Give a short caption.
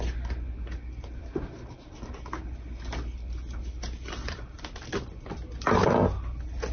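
Flex Tape, a rubberized waterproof tape, being cut, peeled and pressed onto a cracked plastic cup: faint rustling and crinkling of the tape and its backing.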